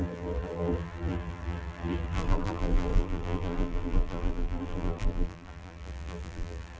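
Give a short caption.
Gondola cable-car cabin running along its haul cable, heard from inside the cabin: a steady low hum and rumble.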